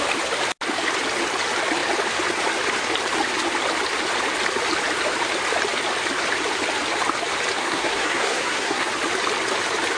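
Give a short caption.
Fast-flowing forest stream rushing and splashing steadily over its bed, an even unbroken wash of water noise.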